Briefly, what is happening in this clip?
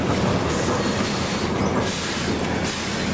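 Sawmill machinery running in full operation: a loud, continuous mechanical din of conveyors and metal equipment rattling and clanking.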